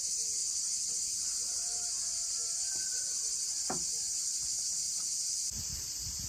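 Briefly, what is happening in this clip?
A steady, high-pitched chorus of insects.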